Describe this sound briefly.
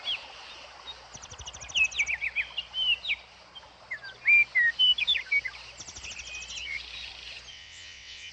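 Songbirds chirping and singing over a steady high insect hiss.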